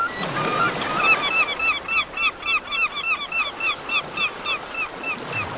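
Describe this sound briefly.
Surf washing on a shore, with a gull's call.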